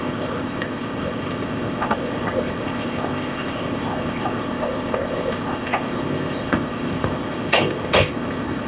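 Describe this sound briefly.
Sliced red chilies scraped and tipped from a plate onto noodles in a metal tray, with light clicks over a steady background hum.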